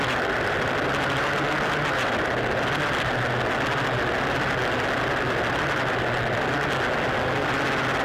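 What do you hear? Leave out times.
Two engines of a dual-rear-engine vintage racing kart heard on board, running hard under racing throttle. The note shifts up and down through the corners and is very loud close to the microphone.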